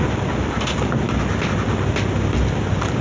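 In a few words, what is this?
computer mouse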